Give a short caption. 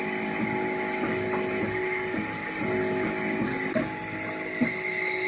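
Ultimaker 2 3D printer printing.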